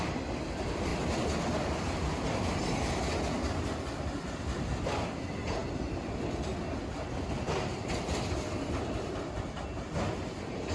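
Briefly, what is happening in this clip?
Double-stack intermodal freight cars rolling past at close range: a heavy rumble with repeated wheel clicks over the rail joints.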